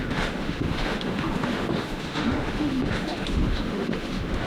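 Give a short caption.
Footsteps crunching irregularly on a stony dirt and gravel track, with faint voices.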